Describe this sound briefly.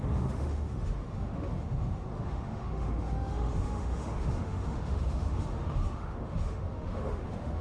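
Tram running along its rails, heard from on board.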